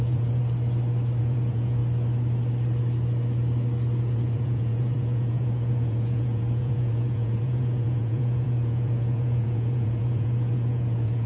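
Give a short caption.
Steady low hum of a biosafety cabinet's blower fan.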